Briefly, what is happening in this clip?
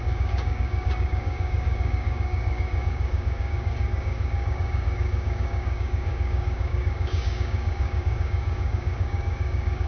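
Steady mechanical hum of a stopped Amtrak passenger train alongside, a deep low drone with several steady tones above it.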